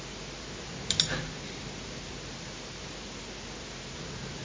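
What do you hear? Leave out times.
Computer mouse button clicks, five spread unevenly, each a quick double tick of press and release, placing points with a polyline drawing tool.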